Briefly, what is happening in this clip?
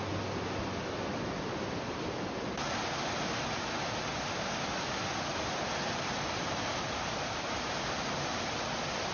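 Brook water cascading down a rocky gorge as a waterfall: a loud, even rush of white water.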